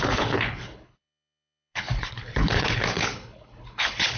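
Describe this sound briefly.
A deck of tarot cards being shuffled by hand: a rapid run of papery clicks and slaps as the cards are worked.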